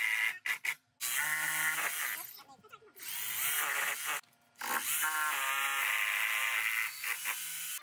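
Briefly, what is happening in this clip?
Cordless power drill motors whining in short runs, speeding up and winding down several times with pauses between: a hammer drill boring into brick and a driver sinking Tapcon concrete screws to fasten a wooden ledger board to the wall.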